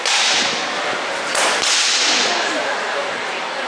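Three sharp cracks of rattan weapons striking in armoured combat: one about a quarter second in, then two in quick succession a little over a second later, each trailing off in the echo of a metal-walled hall.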